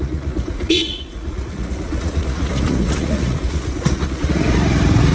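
Bajaj Pulsar 180's single-cylinder engine running as the motorcycle pulls away, with a short horn toot about a second in. The engine grows louder and rises in pitch near the end as the bike speeds up.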